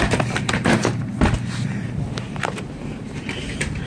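Plastic VHS clamshell case being handled and flipped over: a few sharp plastic clicks and knocks in the first second and a half, then only faint handling ticks.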